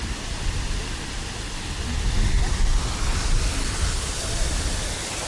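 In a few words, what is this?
waterfall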